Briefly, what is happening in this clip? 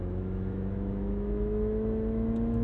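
2020 McLaren 720S Spider's twin-turbo 4.0-litre V8 cruising with the engine note easing down.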